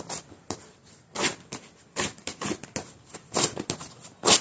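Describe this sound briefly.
Wax strips being rubbed down onto and ripped off a man's wax-coated hairy leg: irregular runs of short crackles and tearing rips with brief pauses, a few single rips louder than the rest.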